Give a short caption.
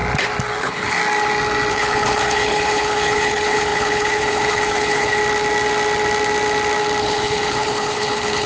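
Teletype Model 28 ASR teleprinter running.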